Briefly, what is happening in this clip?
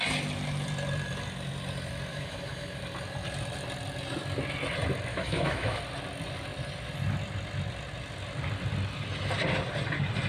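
Diesel engine of a hydraulic excavator and dump truck running steadily while coal is loaded into a six-wheel dump truck.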